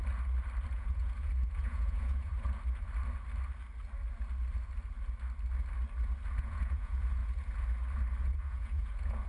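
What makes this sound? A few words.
off-road vehicle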